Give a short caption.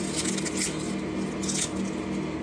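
Iceberg lettuce leaves torn and crumpled by hand and dropped into a ceramic bowl: a run of crisp rustles and crackles.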